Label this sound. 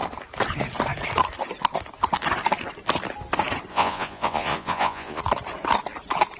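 horse hooves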